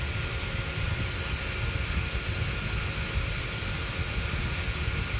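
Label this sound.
vacuum cleaner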